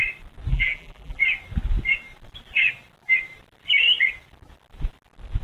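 A small songbird chirping faintly: about eight short, quick chirps in a row that stop about four seconds in, with a few soft low knocks mixed in.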